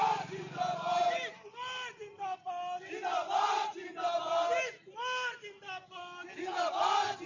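A group of men shouting slogans together in repeated short calls.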